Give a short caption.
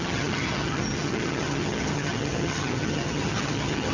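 Freight train hopper cars rolling past at close range: a steady rumble of steel wheels on rail with rhythmic clickety-clack over the rail joints.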